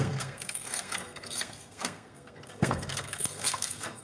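Rustling and clattering handling noise close to a phone's microphone, in two louder bursts, one right at the start and one about three seconds in, with some light jingling among it.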